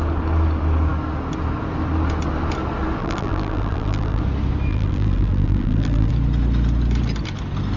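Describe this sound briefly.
Modded fat-tire e-bike riding along a road: a steady low rumble from the bike moving over the road, with many scattered sharp clicks and rattles.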